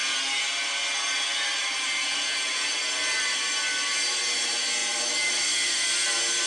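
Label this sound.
power tool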